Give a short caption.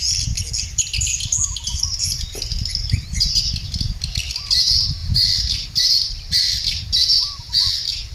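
A flock of swiftlets twittering and chirping continuously around their nest house.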